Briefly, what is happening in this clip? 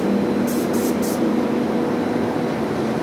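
Paint spray gun hissing steadily as it lays white paint onto a large steel tank, over the steady hum of the paint pump.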